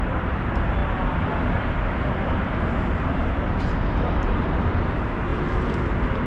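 Steady outdoor background noise: a low rumble with a hiss over it and a few faint ticks.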